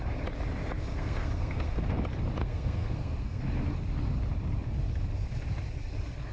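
Mountain bike descending fast on a loose gravel trail, heard from a camera on the rider: heavy wind buffeting on the microphone over the crunch of tyres on gravel and the odd rattle from the bike. The noise drops away near the end as the bike slows.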